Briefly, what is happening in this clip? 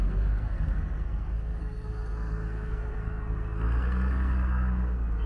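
City street traffic: car and truck engines running, a steady low rumble that grows louder several times as vehicles come close.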